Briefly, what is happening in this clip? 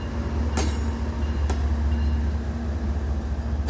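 CN freight train's diesel locomotives passing close by, a loud steady low engine rumble.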